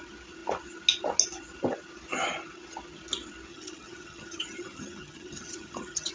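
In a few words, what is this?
drinking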